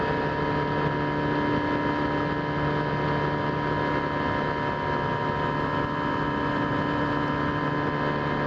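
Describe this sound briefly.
Brushless electric motor and 13-inch propeller of an RC airplane running steadily in flight, a continuous hum of several steady tones heard from an onboard camera.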